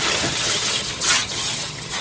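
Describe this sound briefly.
Steady hiss of a pan of water with sliced onion heating on a gas stove burner, with a few faint brief taps.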